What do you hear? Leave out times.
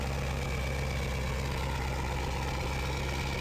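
2000 Ford F-350's 7.3 Powerstroke turbo-diesel V8 idling steadily after a cold start in freezing weather, with an even idle and no cold lope.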